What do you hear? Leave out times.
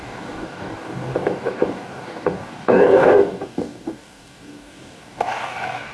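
Braised chicken feet simmering and sizzling in sauce in a miniature metal wok.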